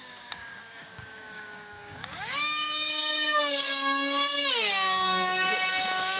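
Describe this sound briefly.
RC model Su-37 jet's motor whining in flight.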